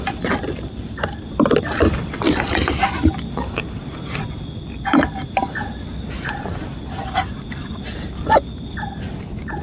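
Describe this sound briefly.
Scattered clinks and knocks of camping cookware being handled: a pan set on a small gas stove, bottles and utensils picked up and put down.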